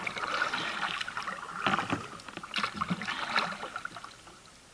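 Kayak paddle blades splashing into calm water, a stroke about every second, dying away about four seconds in.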